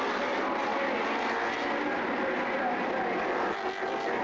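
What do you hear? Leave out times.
Ford Escort RS Turbo's turbocharged four-cylinder engine running close by, its pitch rising and falling as it is revved.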